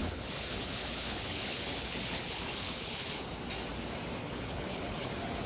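Steady mechanical din of a machinery exhibition hall, with a high hiss that starts about half a second in and stops sharply about three and a half seconds in.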